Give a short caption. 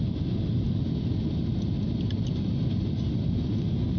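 Steady roar of an airliner's engines and rushing air heard inside the cabin, with a faint high steady whine on top.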